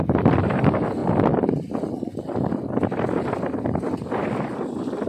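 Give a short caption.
Wind buffeting the microphone in uneven gusts.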